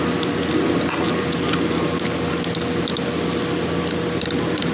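Hayward AquaRite flow switch being unscrewed by hand from its PVC pipe fitting: a scatter of short plastic clicks and scrapes at irregular moments as it is turned. A steady low hum runs underneath.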